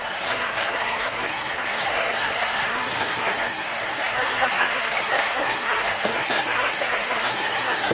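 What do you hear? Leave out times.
Heavy rain as a loud steady hiss, with a few scattered knocks of sand being packed and tamped into a moulding box.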